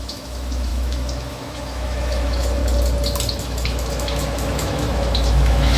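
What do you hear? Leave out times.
Minced garlic sizzling in hot lard in a stainless steel wok, with a metal spatula clacking and scraping against the wok many times over a low steady hum.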